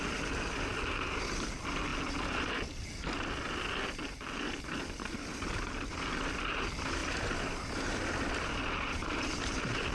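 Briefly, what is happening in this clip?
Mountain bike descending a dirt trail, recorded on a GoPro: a steady rush of wind on the microphone over tyre noise on dirt.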